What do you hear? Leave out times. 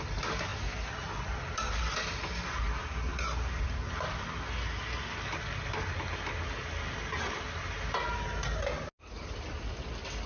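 Chicken sizzling as it fries in a pan, with a metal spoon stirring it and clinking and scraping against the pan at irregular intervals.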